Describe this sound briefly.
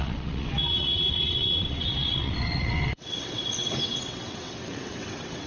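Busy street noise around a car moving through a crowd: a steady low rumble with a few short high calls.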